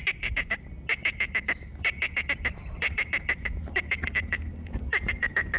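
A bird calling in six quick bursts of five to seven short notes each, about one burst a second.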